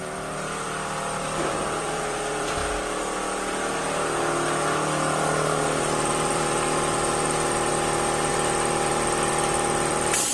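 Central Pneumatic 29-gallon air compressor's electric motor and oil-lubricated piston pump running under load, a steady mechanical drone filling the tank. About a second before the end it cuts off abruptly and a hiss of released air follows.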